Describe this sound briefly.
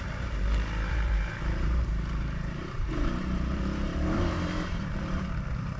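Dirt bike engine running under way from the rider's own bike, its note rising and falling as the throttle is worked.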